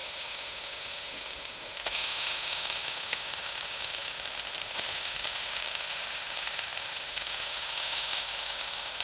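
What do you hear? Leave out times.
Mutton pieces frying in hot oil with ginger-garlic and chilli powder.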